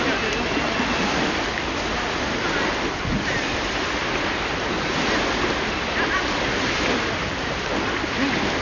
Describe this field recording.
splashing waves, wind, people walking along the beach, talking, laughing, jogging. recorded with H2n, 2CH, handheld